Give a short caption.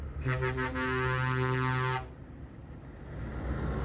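Heavy lorries passing in a convoy with a deep engine rumble.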